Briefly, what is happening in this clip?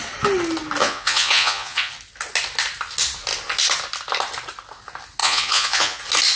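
Crinkling and crackling of plastic blind-bag packets being handled.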